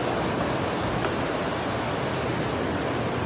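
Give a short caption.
Ocean surf breaking and washing in, a steady rushing wash with a few brief sharp clicks.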